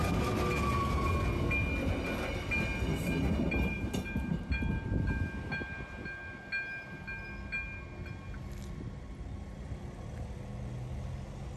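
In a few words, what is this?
level crossing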